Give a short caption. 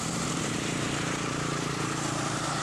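Distant Boeing 737 jet engines running at taxi power, a continuous rumble and rushing noise.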